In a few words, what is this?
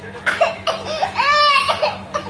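child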